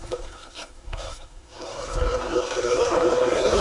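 Hand ice auger cutting through ice: a few short scrapes, then a steady rasping grind that grows louder as the blades bite in.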